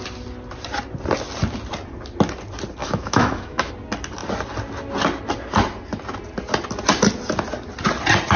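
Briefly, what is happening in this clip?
Plastic packaging crinkling and rustling as a cardboard box is unpacked by hand, with irregular sharp taps and knocks from the cardboard and the boxed item being handled.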